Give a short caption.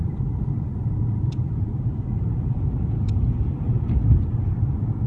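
Car driving, heard from inside the cabin: a steady low rumble of engine and road noise.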